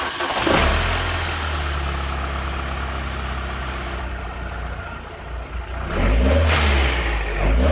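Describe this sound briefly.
A 2007 BMW X3's engine is cranked and starts.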